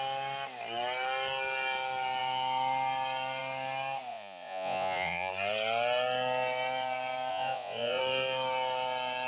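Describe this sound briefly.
Stihl 070 two-stroke chainsaw cutting through a log.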